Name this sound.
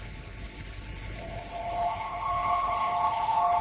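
steam whistle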